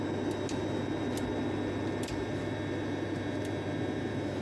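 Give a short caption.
Steady low electrical hum and machinery noise of an industrial switchgear room, with a few faint clicks.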